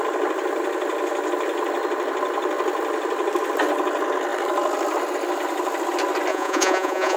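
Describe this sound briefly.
Tractor diesel engine running at a steady speed.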